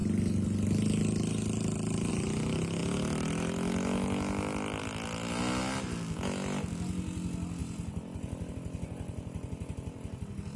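Yamaha LC135 V1 single-cylinder four-stroke motorcycle engine with a tuned exhaust, accelerating away with its pitch climbing for a few seconds, then dropping sharply about five and a half seconds in, after which a steady lumpy exhaust beat goes on and slowly fades.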